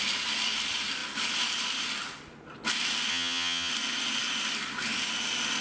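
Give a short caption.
Small electric food chopper chopping fresh green peppercorns with salt. After a few handling clicks.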